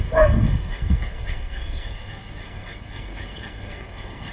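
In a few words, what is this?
animal call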